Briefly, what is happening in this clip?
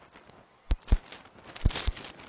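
Crinkling of a plastic bag and many small irregular clicks as cartridges are handled at the shooting bench.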